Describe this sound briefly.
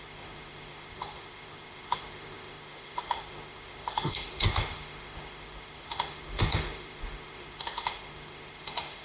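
Irregular clicks and keystrokes from a computer mouse and keyboard, some single and some in quick runs of several.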